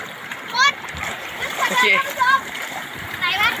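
Water splashing as people wade and slide through a shallow, fast-flowing stream, over a steady rush of running water.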